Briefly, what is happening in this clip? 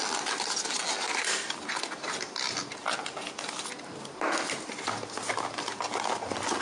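Hands opening a small cardboard puzzle-cube box and pulling out its paper leaflet and cube: crinkling and rustling of card and paper.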